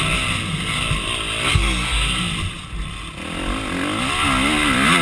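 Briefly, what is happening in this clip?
Onboard sound of a racing quad's engine running hard, revving up and falling off again and again, with rushing wind on the microphone. The revs drop off briefly a few times.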